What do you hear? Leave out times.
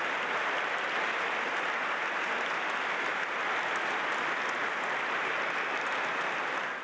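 Congregation applauding.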